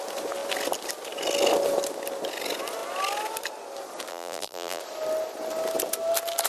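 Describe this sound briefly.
Hand-tool brush work: branches snapped and cut, with sharp cracks and clicks, and brush scraping and rustling as it is dragged and piled onto a hugel bed.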